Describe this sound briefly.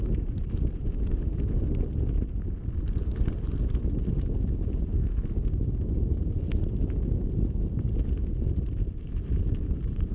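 Mountain bike descending a rocky, loose-gravel track: tyres crunching over stones and the bike rattling, under a heavy wind rumble on the microphone.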